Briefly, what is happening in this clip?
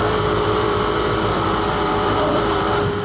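Industrial overlock (serger) sewing machine running in bursts.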